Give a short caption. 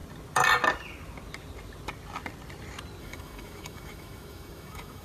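Small metal-topped toy cans and their lids clinking and tapping as they are handled and set down.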